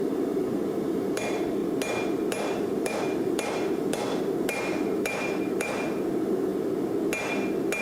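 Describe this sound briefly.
Hand hammer forging a red-hot steel knife blade on an anvil.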